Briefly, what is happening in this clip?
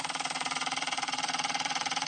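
Wilesco D10 toy steam engine running at a steady speed, its fast, even beat rattling through the ceramic tile it sits on, with a steady hum.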